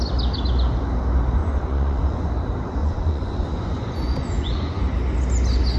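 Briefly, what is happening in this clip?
Small birds chirping over a steady low rumble.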